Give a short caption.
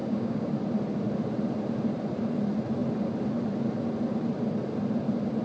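Steady flight-deck noise of a Boeing 737 on final approach: rushing airflow and engine noise with a constant low drone, unchanging throughout.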